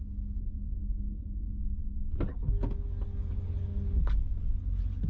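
Clicks and knocks of an SUV's driver door being handled as a person climbs into the driver's seat, over a steady low rumble. A brief steady tone sounds in the middle.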